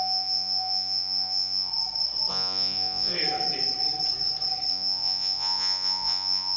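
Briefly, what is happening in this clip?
Steady, high-pitched chirring of crickets, with faint held mid-pitched tones coming and going and a few short, soft low sounds.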